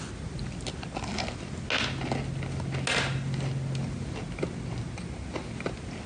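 Crisp sugar-cookie crust of a melon pan crackling, with two sharp crunches about a second apart near the middle.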